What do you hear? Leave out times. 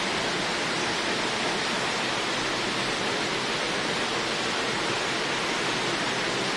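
Steady rush of falling water from a small waterfall inside a cave.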